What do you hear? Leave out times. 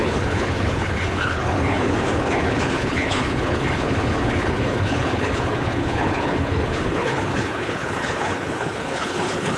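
Double-stack intermodal freight train's well cars rolling past close by: steady rumble of steel wheels on rail with clickety-clack over the joints and some brief wheel squeal.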